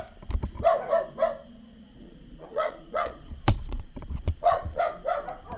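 A dog barking repeatedly in quick runs of three or four short barks, with pauses between the runs. A single sharp click or knock about three and a half seconds in.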